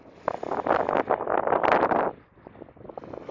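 Wind buffeting the microphone in gusts, with a loud stretch from about half a second to two seconds in, then a drop before it picks up again near the end.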